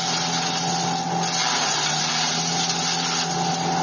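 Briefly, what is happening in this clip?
Hammer-type chaff cutter, electric-motor driven, running with a steady hum while dry stalks are fed in and shredded. A harsh, hissing cutting noise comes and goes as each bundle goes through.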